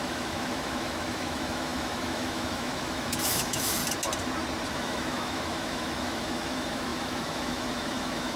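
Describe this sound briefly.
Steady cockpit noise of a Boeing 737-800 in descent: rushing airflow and air-conditioning with a constant hum.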